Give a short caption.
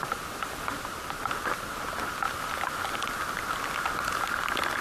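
Raindrops ticking irregularly on a waterproof camera case over a steady, muffled hiss from riding a bicycle on wet streets.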